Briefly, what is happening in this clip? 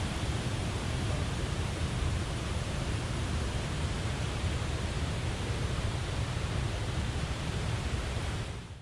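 Waterfall and rocky river rushing steadily.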